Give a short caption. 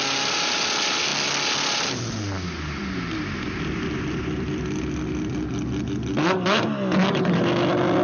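Turbocharged 20B three-rotor rotary engine of a drag-racing Mazda6 SP revving up and down, heard in several spliced clips that cut off suddenly.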